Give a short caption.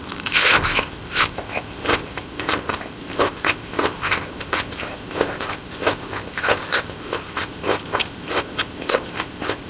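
Close-miked eating sounds: chewing and crunching fresh greens and spicy papaya salad, a steady run of small wet clicks with a few sharper crunches.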